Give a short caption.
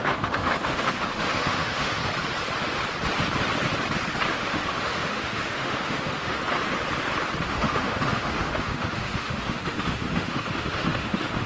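Wind rushing over the microphone of a moving two-wheeler, with engine and road noise underneath.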